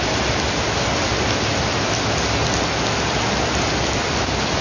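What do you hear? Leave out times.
Heavy rain pouring steadily onto wet concrete paving and palm fronds.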